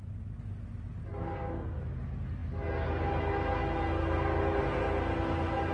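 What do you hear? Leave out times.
Norfolk Southern diesel locomotive horn.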